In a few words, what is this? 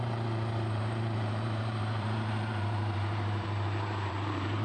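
truck engine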